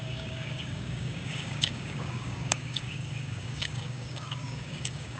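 Scattered sharp wet clicks of chewing and mouth noises, close to the microphone, over a steady low hum.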